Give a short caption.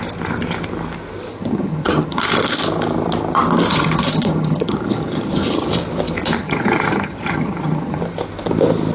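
Cat purring steadily, with scattered clicks and rustles as it noses a plastic ball feeder and toys across the floor.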